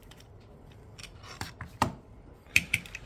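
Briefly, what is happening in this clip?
Scattered sharp clicks and light knocks of a phone and a suction-cup screen-separator clamp being handled on a work mat.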